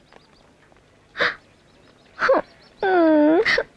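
A woman's short sharp gasps, then a drawn-out, wavering frightened cry about three seconds in, followed by one more gasp.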